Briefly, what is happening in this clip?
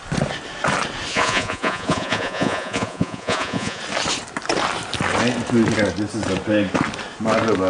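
Footsteps on gravelly dirt and rock, an irregular run of steps.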